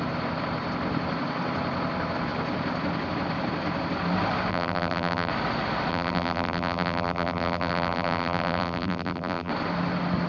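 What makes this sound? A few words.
diesel engine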